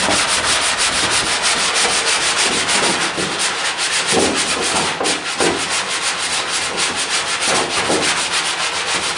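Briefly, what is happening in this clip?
Hand block sanding of a painted car door with 120-grit sandpaper: after a few light scrapes and taps, the block is rubbed rapidly back and forth in a steady, loud rasp.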